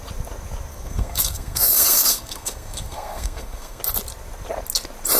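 A person eating thick instant ramen noodles: chewing and biting, with a few short, sharp noisy bursts, the longest about one and a half seconds in.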